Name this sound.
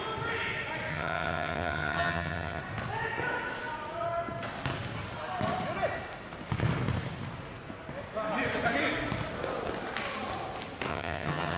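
futsal ball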